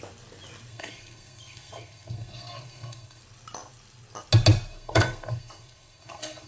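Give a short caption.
Kitchen handling sounds: scattered light clinks and knocks of a glass bowl and utensils as a boiled egg is lifted out of a pot of boiling water.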